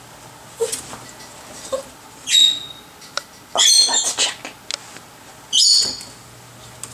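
Norwich terrier whining at a closed door: three short, high-pitched whines about a second and a half apart, the middle one the longest, with a few faint clicks between.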